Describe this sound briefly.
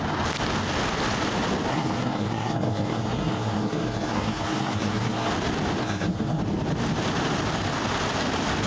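Heavy thunderstorm rain falling steadily, a dense hiss with a low rumble underneath.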